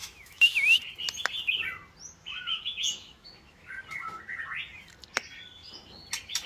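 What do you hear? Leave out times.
White-rumped shama singing in a cage: a run of varied whistled phrases.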